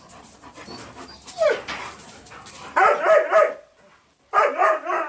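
German shepherd barking: three sharp barks about three seconds in, then a second quick run of barks near the end.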